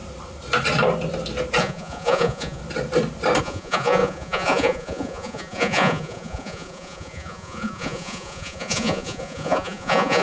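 Hands working at the wiring and plastic connectors inside an opened microwave oven: a run of small clicks and light knocks in irregular clusters, with a lull in the middle.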